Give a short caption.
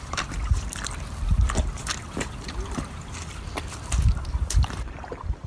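Footsteps squelching and crunching over wet mud and loose stones.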